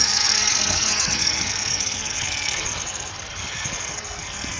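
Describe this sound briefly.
CopterX 450 PRO electric RC helicopter in flight: the high whine of its brushless motor and the rush of its spinning rotor blades. The sound swells and fades several times as the helicopter flies nearer and farther away.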